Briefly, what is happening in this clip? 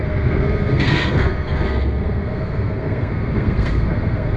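Two coupled PESA Dart electric multiple units passing close by.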